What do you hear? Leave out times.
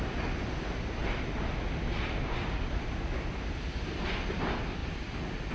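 R62A subway train departing and rolling past along the platform: a steady rumble of wheels on rail with scattered clacks over the rail joints.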